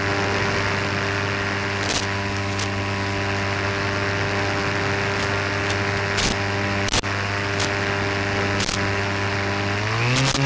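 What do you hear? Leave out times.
RC paramotor's propeller motor running in flight.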